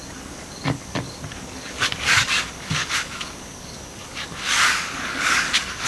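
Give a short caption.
Paper towel rubbing over a chrome ratchet handle, wiping off dried lacquer fill-in paint that is slow to come off, in two short spells of quick rubbing strokes. Small clicks of the steel ratchet being handled on the bench come before.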